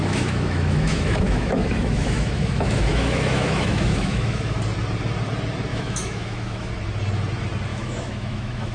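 Peugeot 206 engine idling as a steady low hum, with a sharp click or two about one and a half seconds in as the driver's door is opened.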